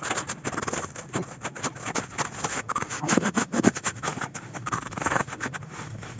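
Masonry trowel and shovels working wet concrete and gravel: a dense run of irregular scrapes, clinks and knocks.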